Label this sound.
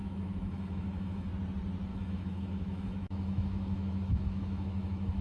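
cardboard box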